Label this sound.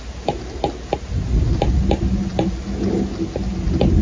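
stylus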